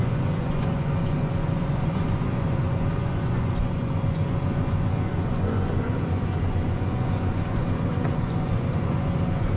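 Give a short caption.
Farm tractor's diesel engine running steadily, a low drone with a faint steady whine above it.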